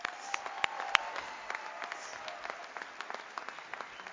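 Audience applauding, loudest at the start and slowly tapering off.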